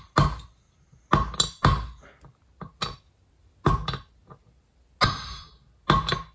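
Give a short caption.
Brass hammer tapping a double pulley down onto a John Deere mower deck spindle shaft: about a dozen sharp metal taps at an uneven pace, some in quick pairs.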